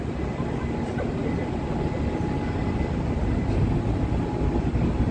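Steady low rumble and hiss of a moving vehicle, with faint steady high tones running through it.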